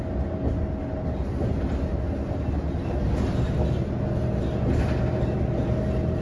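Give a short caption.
Inside a moving city bus: steady engine and road noise with a faint, even whine.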